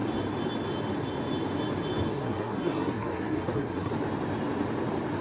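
A marker writing on a whiteboard, faint thin squeaks in the first half, over a steady background hum.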